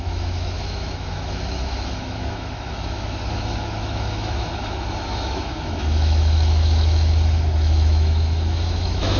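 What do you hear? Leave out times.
Crawler bulldozer's diesel engine running hard as it pushes brush and soil, with a deep steady hum.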